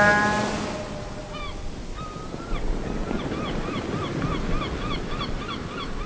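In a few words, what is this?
ship horn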